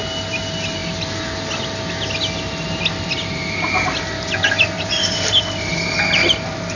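A flock of young Ayam Cemani chickens cheeping faintly in short, high notes, with a run of sharp pecking clicks in the second half.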